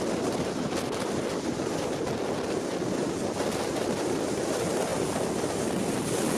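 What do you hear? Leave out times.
Strong wind blowing across the microphone: a steady, loud rush.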